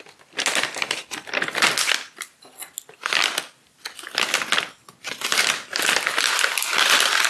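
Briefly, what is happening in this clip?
Crinkly plastic tea packet rustling and crackling as it is handled and opened, with loose tea leaves spooned out.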